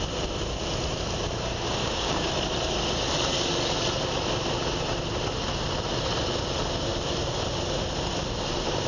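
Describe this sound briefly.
Go-kart running at racing speed, heard from on board: a steady, loud rumble with a faint tone that rises and falls in pitch as the throttle is worked through the corners.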